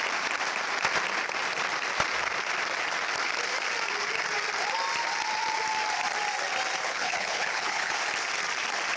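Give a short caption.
Audience applauding steadily in a hall.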